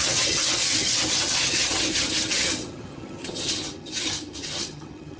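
Small nylon-bristled scrub brush scrubbing rapidly back and forth along the seam between the shower wall and floor, wet with all-purpose cleaner, working out what is left of the old moldy silicone caulk. The strokes are quick and even, then ease off about three seconds in to a few fainter strokes.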